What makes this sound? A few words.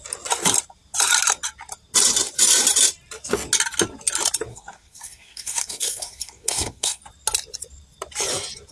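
canning jar lids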